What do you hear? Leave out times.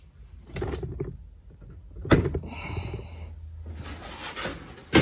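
Workbench handling sounds as a bar clamp is worked to press a clamped drill down: scattered knocks and clicks.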